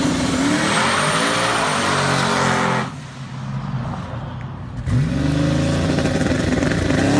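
GMC Typhoon's turbocharged 4.3-litre V6 revving and accelerating hard, its pitch rising and falling through several pulls. The sound drops away sharply about three seconds in and comes back with a fresh rising run about two seconds later.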